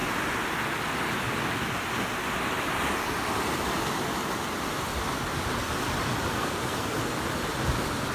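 Small sea waves washing over and around shoreline rocks: a steady rush of surf and foam.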